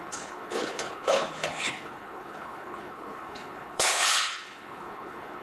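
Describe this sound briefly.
A round metal tin being handled, opened and rummaged through: bursts of clicks, knocks and metallic rattles.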